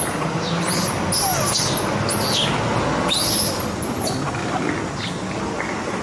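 A run of short, shrill, very high-pitched animal squeals, each quickly rising and dropping in pitch. They are bunched in the first four seconds and loudest a little under two seconds in, then only faint calls follow over a steady low hiss.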